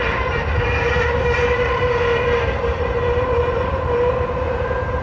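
Diesel-electric freight locomotives approaching slowly, their engines giving a steady, even-pitched drone over a low rumble.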